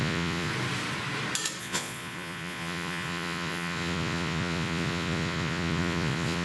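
Pot of sinigang broth at a rolling boil, a steady noisy bubbling throughout. Twice, about one and a half seconds in, a metal spoon clinks against the ladle.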